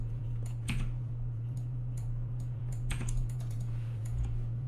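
Scattered clicks from a computer keyboard and mouse, with sharper clicks about a second in and again around three seconds in. A steady low hum runs underneath.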